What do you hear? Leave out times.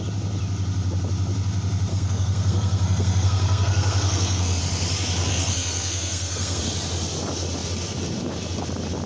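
WDP-4D diesel-electric locomotive's two-stroke EMD diesel engine running hard as it passes at speed.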